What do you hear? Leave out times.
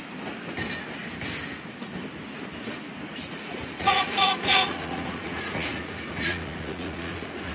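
Two passenger trains' coaches rolling past each other on adjacent tracks: a steady rumble of wheels with many clicks and clacks over the rail joints.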